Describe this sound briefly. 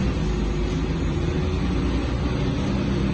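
Mercedes-Benz OC500LE city bus heard from inside the passenger cabin while under way: a steady low engine and road rumble, with the engine's pitch rising and falling several times as the bus pulls away and changes speed.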